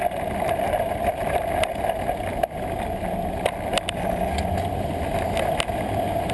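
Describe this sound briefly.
Steady wind and road noise picked up by a camera mounted on a bicycle riding through city traffic, with low rumbles swelling and fading a few times.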